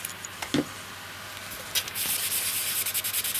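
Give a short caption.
A cloth wiping and rubbing an amplifier's removed front faceplate, with scattered light clicks and knocks from handling the parts.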